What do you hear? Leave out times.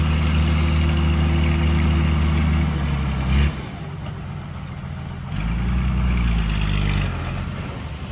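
Heavy diesel engines of construction machines working.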